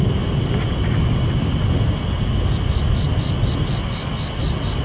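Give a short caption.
Night-time crickets chirping in steady rapid pulses.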